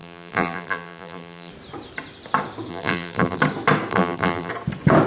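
Rawhide-faced mallet tapping a steel punch to drift out the breech-block pin of an 1873 Springfield trapdoor rifle: a dozen or so light, irregularly spaced taps, the pin moving a little at a time against the ejector spring's pressure.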